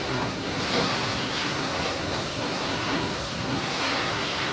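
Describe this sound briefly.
High-pressure water spray from a washer wand, a steady hiss as the jet hits a motorcycle.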